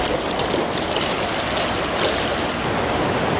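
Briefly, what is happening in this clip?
Fast mountain-stream rapids rushing steadily.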